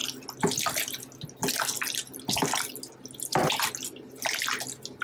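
Wet squelching and slapping of raw chicken pieces being mixed by a gloved hand through mustard and seasonings in a glass bowl, in irregular squishes with the strongest coming roughly once a second.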